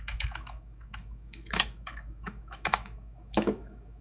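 Computer keyboard keys tapped while a password is typed: a quick run of keystrokes at the start, then scattered single keystrokes, a few of them louder, about two and three seconds in.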